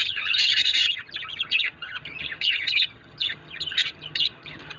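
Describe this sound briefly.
Several budgerigars chirping and chattering in quick, short chirps.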